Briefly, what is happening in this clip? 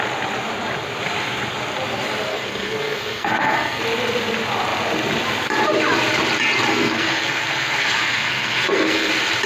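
Chicken, carrots and freshly added shredded cabbage frying in oil in a metal pot with a steady sizzle.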